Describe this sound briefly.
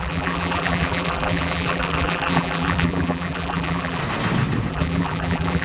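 Side-loader garbage truck's engine running while its hydraulic lift-and-tip arm raises and empties a wheelie bin into the body.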